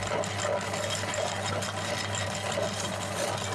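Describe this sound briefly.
Motor-driven aluminium meat grinder running steadily, its auger crushing hard coloured cookies into crumbs: a constant motor hum under a stream of small crackling crunches.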